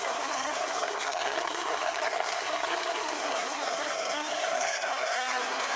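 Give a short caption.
Suzuki RMX250S's single-cylinder two-stroke engine running as the bike is ridden at steady road speed, its pitch drifting gently up and down with the throttle.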